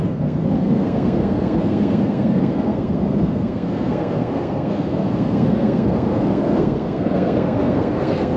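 Steady rush of wind over the microphone while snowboarding downhill at speed, mixed with the board's edges scraping and sliding over packed, groomed snow.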